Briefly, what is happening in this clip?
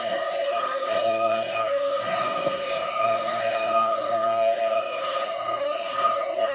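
Federal Signal Thunderbolt 1000T rotating outdoor warning siren sounding a steady tone, its pitch holding level throughout.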